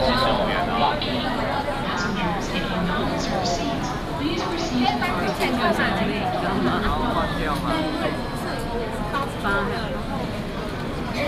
HSR Taichung Station, Taiwan - Ticket counter at the station
Ticket counter at the station, Station message broadcast
Binaural recordings, Sony PCM D100+ Soundman OKM II